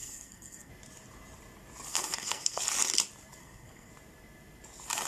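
Foil sachet of dry yeast crinkling as a teaspoon digs into it and scoops out the granules, in two short spells of rustling, one about one and a half seconds in and one near the end.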